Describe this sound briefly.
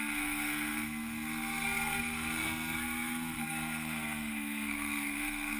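Motorcycle engine heard from on the bike while riding, with a constant rush of wind.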